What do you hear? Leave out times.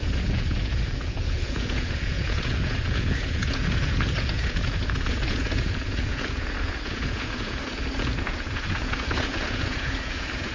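Wind rushing over the microphone during a downhill ride, with rough rolling noise underneath.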